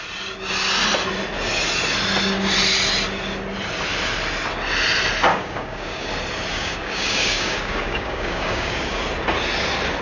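C38-class steam locomotive moving slowly past at close range: uneven bursts of hissing steam exhaust, with a few sharp metallic clanks.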